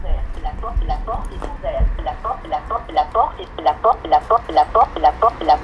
Schiltigheim, France - the schoolyard entrance
Recorded by the children of Mermoz School in Strasbourg, the door is open and a voice keep on saying : the door is open ... kind of a glitch situation.